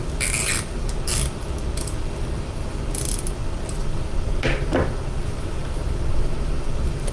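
Handling plastic deco mesh with scissors: three short rasping swishes of mesh and blades in the first few seconds, then two sharp clicks close together about five seconds in, over a steady low hum.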